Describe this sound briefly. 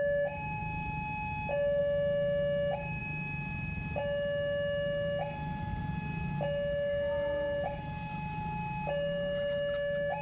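Railway level-crossing warning alarm sounding a two-tone hi-lo signal.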